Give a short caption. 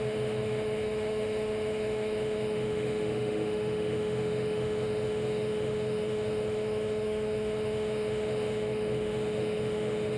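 Powered parachute's engine and pusher propeller running steadily at climb power, heard from on board the cart: a loud, constant drone whose pitch does not change.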